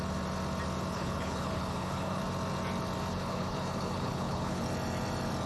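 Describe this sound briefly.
Rotax 912 four-cylinder boxer engine and constant-speed MT propeller of a Grob G109B motor glider droning steadily in flight, heard from inside the cockpit.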